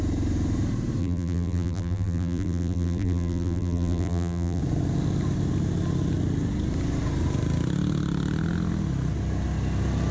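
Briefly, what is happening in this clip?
Kawasaki Brute Force 750 ATV's V-twin engine running under load on an offroad trail.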